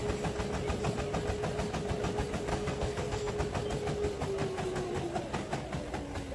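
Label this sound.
treadmill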